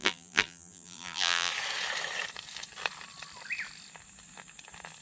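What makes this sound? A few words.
egg cracking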